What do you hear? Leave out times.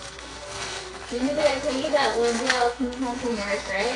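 People talking, a conversation of several voices.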